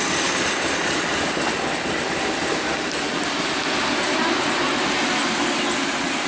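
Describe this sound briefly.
Electric multiple unit local train passing close by: steady noise of wheels on rail from the coaches going past.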